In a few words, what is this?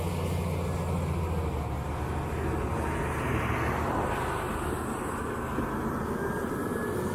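diesel engine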